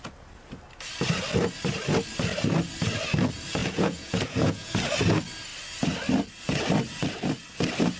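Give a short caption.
Cordless drill boring holes through the thick plastic wall of a 32-gallon trash can, perforating it all around to make a sump basin.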